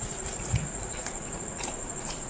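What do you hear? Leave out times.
Close-up eating sounds from someone eating with his hand: scattered small clicks and smacks of chewing and of fingers scraping curry gravy off a plate. A few soft thumps stand out.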